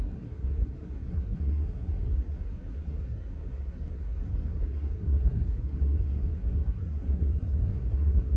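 Low, steady rumble of a car driving at road speed, heard inside the cabin: tyre, road and engine noise.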